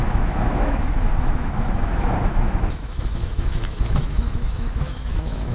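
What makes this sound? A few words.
songbird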